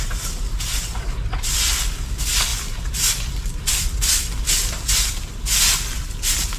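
A straw broom sweeping a dirt path, swishing in short strokes about twice a second, over a steady low rumble.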